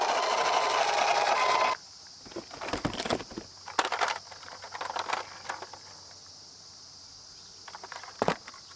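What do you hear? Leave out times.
Scattered plastic clicks and rattles of a toy articulated bus being handled and turned over a cardboard box, with a steady high hiss behind.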